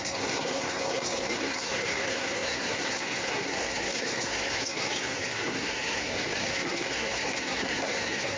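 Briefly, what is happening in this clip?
Komatsu crawler bulldozer working: the diesel engine runs steadily under load, with rattling and intermittent pitched squeals from the machine.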